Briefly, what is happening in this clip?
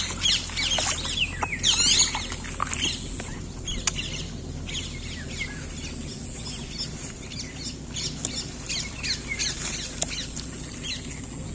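Small birds chirping.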